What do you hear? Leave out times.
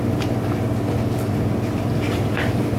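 A cat nosing and brushing against a plastic bag of dry cat food and stepping on a vinyl floor: a few short, scattered crinkles and ticks.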